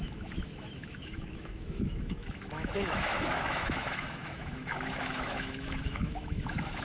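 Pond water splashing and sloshing as a person plunges down into it to grab a monitor lizard, loudest about two and a half seconds in, over a low wind rumble on the microphone.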